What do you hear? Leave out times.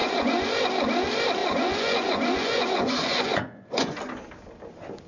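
Starter motor cranking the Hinomoto E230 tractor's diesel engine hard and steadily, a long-parked engine turned over on boosted jumper power without catching.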